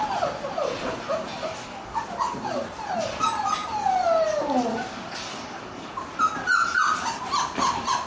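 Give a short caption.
Six-week-old puppy whimpering.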